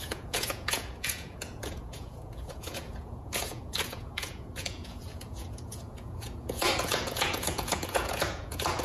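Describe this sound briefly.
A deck of round oracle cards being shuffled by hand.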